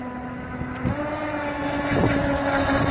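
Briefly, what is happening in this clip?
Radio-controlled fast-electric race boat's motor whining at speed.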